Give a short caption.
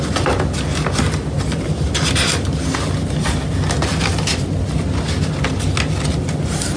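Paper banknotes and envelopes rustling and rubbing as bills are tucked into a cash binder's envelope.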